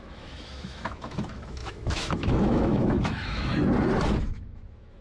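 Clicks, knocks and rustling of things being handled and moved, with two louder rushes of noise about one and a half and three and a half seconds in. Under it, and alone near the end, a steady low hum from the running diesel heater.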